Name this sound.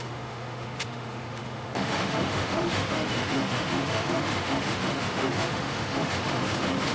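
hand saw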